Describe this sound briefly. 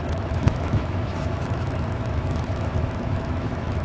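Steady low room rumble with a faint constant whine underneath. A few soft, brief crinkles and taps come through it as cats move in crumpled paper packing material.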